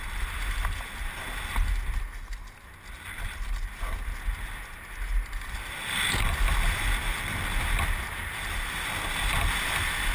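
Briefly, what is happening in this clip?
Mountain bike descending a dry dirt trail at speed.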